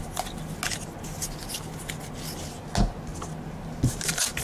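2017 Donruss baseball cards being handled and flipped through by hand: faint card slides and ticks, with one sharper click about two and a half seconds in and a few more near the end.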